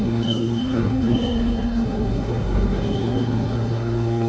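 Hydraulic baling press's power unit running steadily: its electric motor and pump give a constant hum with several steady tones. A few brief high chirps sound over it.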